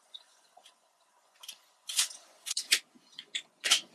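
Marker pens being handled and capped: a string of short plastic clicks and scrapes, sparse at first, with the loudest about two seconds in and near the end.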